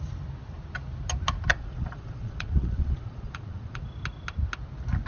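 Irregular sharp clicks and light clinks of gloved hands and a small hand tool working on ignition coils and their plastic connectors on top of the engine, over a low steady rumble.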